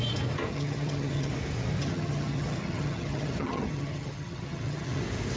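Busy street ambience: a steady low rumble of passing traffic, with a few short sharp clicks and a louder clatter a little before three and a half seconds in.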